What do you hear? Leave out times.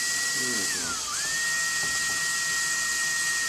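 Cordless drill boring a knob hole into a wooden cabinet door, its motor whining steadily with the pitch slowly drifting down.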